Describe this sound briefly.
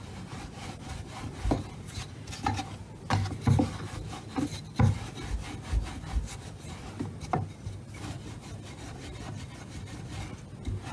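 Hands patting, pressing and rubbing a floured ball of dough flat on a wooden board.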